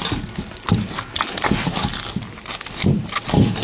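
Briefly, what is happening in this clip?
Hands wet with cool water kneading freshly steamed dough in a stainless steel bowl, with irregular sticky squishes and slaps of the dough against the bowl.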